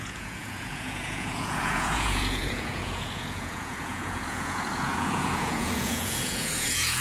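Road traffic passing close by: cars and motorcycles driving past one after another, the engine and tyre noise swelling and fading several times over a steady engine drone.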